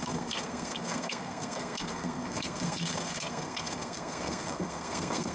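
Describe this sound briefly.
Young Birmingham roller pigeons moving about on straw: scattered clicks and rustles from their feet and the bedding, with a few short high squeaks.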